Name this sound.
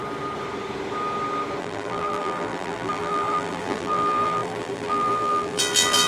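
crossing bell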